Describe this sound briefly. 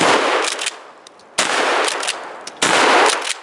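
A 1964 Sears Model 200 pump-action 12-gauge shotgun firing birdshot.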